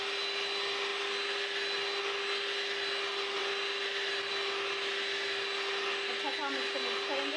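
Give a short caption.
Electric hand mixer beating eggs and powdered sugar into a foam.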